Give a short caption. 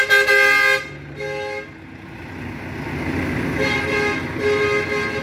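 Trucks and cars driving past with horns honking.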